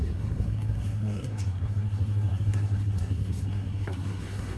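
Steady low mechanical hum, with a few faint clicks over it.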